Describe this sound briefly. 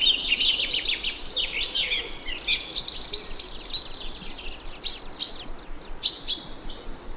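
Several songbirds singing at once, a dense mix of rapid trills and repeated high chirps.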